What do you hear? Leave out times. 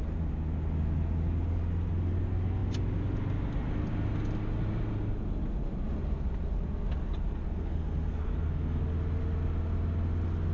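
Cabin sound of a Toyota Land Cruiser Prado LJ78 turbo diesel cruising on the highway: a steady low engine drone under road and wind noise.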